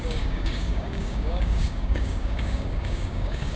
Maybachufer, weekly market - cleanup after market (2)
09.09.2008 20:00
cleanup, worker complains about shitty job.
Berlin, Deutschland, September 2008